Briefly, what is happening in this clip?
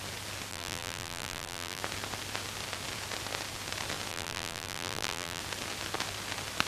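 Steady hiss and low hum of an old film soundtrack.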